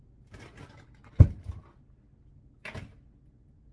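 Sugar pouring from a plastic measuring cup into a stainless steel mixing bowl, a rustling hiss that lasts about a second and a half, with a sharp knock partway through and a short second rustle near the end.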